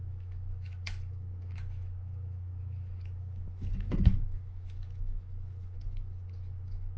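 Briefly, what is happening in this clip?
Small metal clicks and taps of a Mitchell 300 spinning reel and hand tools being handled while its rotor is taken off.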